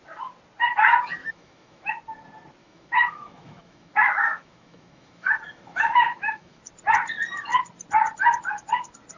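Dogs whining and yipping in a string of short high-pitched calls, about one every half second to a second.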